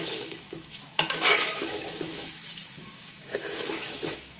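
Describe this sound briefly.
A metal spoon stirring raw rice frying in oil in a metal pot: repeated, irregular scrapes of the spoon through the grains and against the pot, over a steady frying sizzle.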